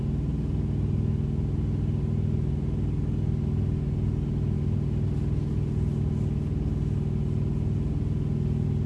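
A vehicle engine idling, a steady low hum heard from inside the cab.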